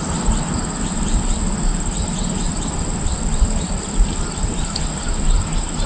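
Insects trilling: a steady, high-pitched, pulsing chorus with a low rumble underneath.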